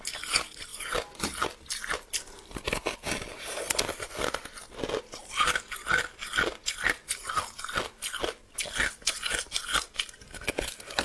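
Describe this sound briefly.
A person biting and chewing a frozen block of crushed ice: loud, rapid, crackly crunches follow one another densely with no real pause.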